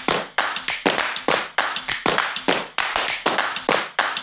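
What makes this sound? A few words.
hand claps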